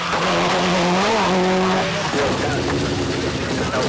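Toyota Celica rally car's engine at speed on a tarmac stage. The note holds steady, rises briefly about a second in, then drops to a lower pitch just after two seconds, as the car passes or shifts gear.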